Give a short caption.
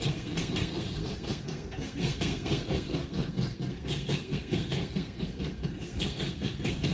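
Freight train cars rolling past, steel wheels rumbling and clacking steadily over the rails.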